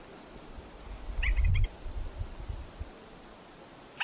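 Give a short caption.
Gough moorhen calling in short bursts of rapid, clicking notes.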